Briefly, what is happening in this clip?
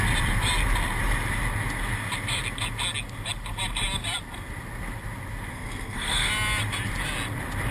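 Wind rushing over the camera microphone of a paraglider in flight, a steady low rumble.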